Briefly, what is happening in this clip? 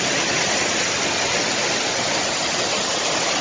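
Rushing water of a cascading waterfall, a loud steady roar in several takes that each fade out and cut sharply to the next.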